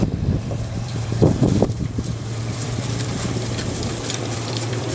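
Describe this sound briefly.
Harnessed Rocky Mountain Horse pulling a two-wheeled training cart over grass, with a few soft hoof knocks and cart rattle over a steady low hum.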